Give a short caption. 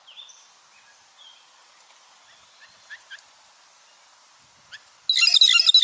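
Wild birds calling.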